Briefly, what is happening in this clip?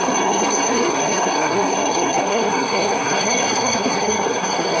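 Helicopter hovering overhead while holding a sling-loaded concrete bucket on its long line: steady rotor and engine noise with a high whine on top.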